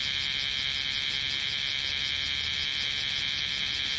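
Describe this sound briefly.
Male bear cicada (kumazemi, Cryptotympana facialis) calling at close range.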